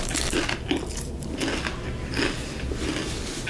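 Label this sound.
chewing chips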